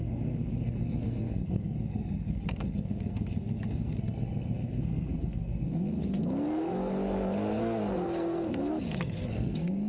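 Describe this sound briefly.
Formula Offroad buggy's engine heard from inside the cockpit, revving up and down in repeated quick surges with a steadier drone between them.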